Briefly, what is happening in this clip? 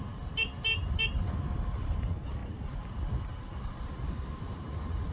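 Motorbike riding noise, a steady low rumble of engine and wind on the microphone.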